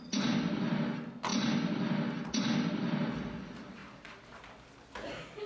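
Four heavy booming thumps about a second apart, each ringing on and fading, echoing in a large hall; after them the sound dies down to a few softer scuffs.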